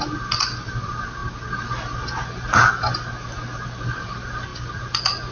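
Three faint, sharp clicks, the loudest about three seconds in, over near-silent room tone with a faint steady hum.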